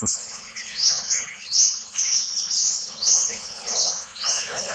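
Birds chirping over and over, high-pitched short calls about twice a second, over a faint steady low hum.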